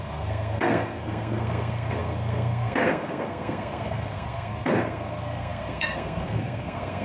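Three loud, sharp knocks, about two seconds apart, over a steady low hum.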